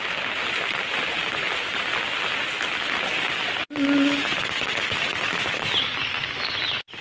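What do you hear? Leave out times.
Steady hiss of heavy rain falling on floodwater.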